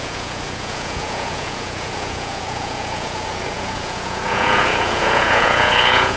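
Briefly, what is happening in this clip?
Racing car engines passing at speed on an old film soundtrack, three louder passes that swell and fall away, over a steady hiss and hum.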